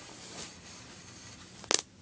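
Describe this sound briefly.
Objects being handled and rummaged through during a search for a toy dog's collar.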